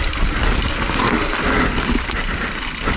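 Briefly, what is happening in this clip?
Specialized Turbo Levo e-mountain bike ridden over rough dirt singletrack.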